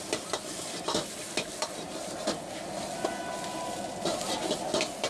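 Egg fried rice and greens sizzling in a steel wok while a steel ladle stirs and scrapes it, clanking sharply against the wok in quick, irregular clusters. The clanks are sparser in the middle and come thick again near the end.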